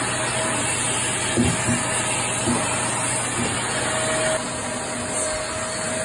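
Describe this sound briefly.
Canister vacuum cleaner running steadily with a whine, as a small child pushes its floor nozzle about.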